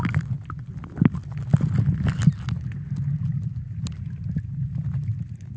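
Muffled underwater sound of the sea heard below the surface: a steady low rumble of moving water with scattered sharp clicks and ticks, as swimmers kick and stir the water nearby.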